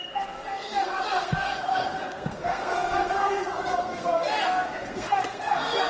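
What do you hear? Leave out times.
Shouting voices of coaches and crowd echo in a wrestling arena during a Greco-Roman bout.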